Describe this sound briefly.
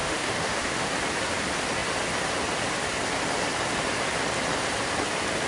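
Rain falling with a few separate drops standing out.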